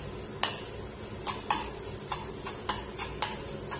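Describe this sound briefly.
Metal spoon scraping and tapping against a kadai while stirring thick khoa (milk cooked down for peda) nearly at the finished stage: irregular clicks and scrapes.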